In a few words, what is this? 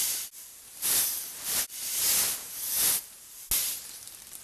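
hiss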